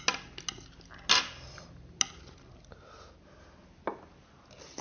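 Metal cutlery clinking and scraping against a plate of noodle salad as it is stirred and picked up: a few sharp clicks, with one longer scrape about a second in.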